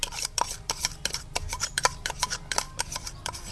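A spoon clicking and scraping against bowls while turmeric powder is knocked out of a small plastic bowl. The rapid clicks come at about five a second, some with a brief metallic ring.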